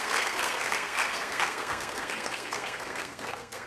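Audience applauding, a dense patter of many hands clapping that gradually thins out into scattered claps near the end.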